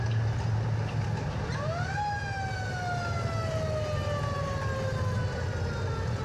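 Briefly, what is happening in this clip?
T-34 tank's V12 diesel engine running as the tank drives slowly past, a steady low rumble.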